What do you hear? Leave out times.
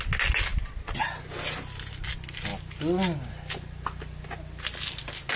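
Bamboo shoot husk sheaths being torn and stripped off by hand, in irregular bursts of tearing and crackling with rustling of the loose sheaths between.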